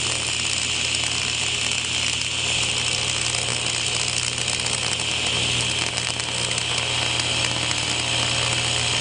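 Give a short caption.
AC TIG welding arc buzzing steadily on a cast aluminum part, a constant hum with a hiss over it. The aluminum is oil-contaminated, and the weld is hard to get to take.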